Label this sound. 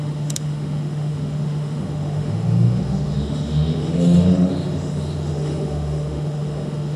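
RC truck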